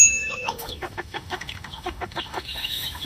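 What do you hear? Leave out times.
Chickens clucking continuously.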